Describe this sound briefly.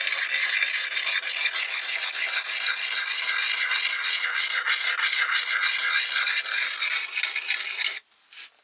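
Silicon carbide sharpening stone rubbed in small circles against the inside bevel of a steel half-round scorp.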